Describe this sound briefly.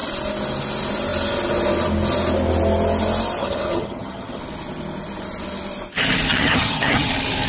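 A turning tool cutting the foot of a mastic-wood goblet spinning on a wood lathe: a loud hissing scrape in several passes.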